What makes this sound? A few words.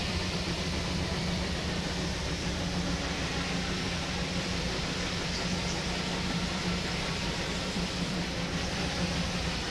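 circular saw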